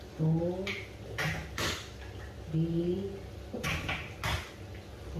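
Eggs cracked one after another on the rim of a bowl: sharp knocks of shell on the rim, the loudest about two seconds in and again about four and a half seconds in. A low voice murmurs briefly between them.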